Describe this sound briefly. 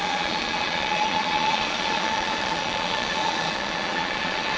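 Airbus A321 jet engines running at taxi power as the airliner rolls toward the runway.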